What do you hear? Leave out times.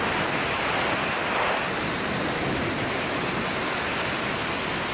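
Wind rushing over a helmet-mounted camera's microphone: the slipstream at the aircraft door.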